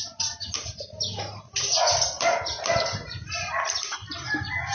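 Chickens clucking, with several sharp clicks or knocks.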